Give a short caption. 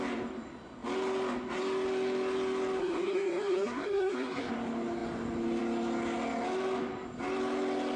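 Union Pacific Big Boy 4014 steam locomotive's whistle blowing long blasts, several tones sounding together as one chord.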